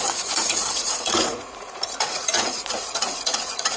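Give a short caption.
Metal balloon whisk beating a thin béchamel in a pot, its wires clicking and scraping rapidly against the pan.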